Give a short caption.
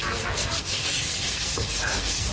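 Sandpaper rubbed back and forth by hand over an epoxy-primed steel van door, a faint, steady scraping as the primer is sanded before painting.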